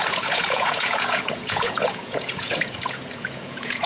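Swimming-pool water splashing as a baby slaps it with his hands: a run of quick, irregular splashes for the first two to three seconds, then a few scattered ones.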